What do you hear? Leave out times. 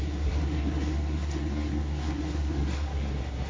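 Steady low rumble of a parked airliner and ground equipment.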